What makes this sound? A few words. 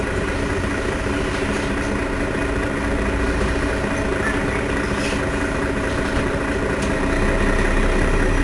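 bus engine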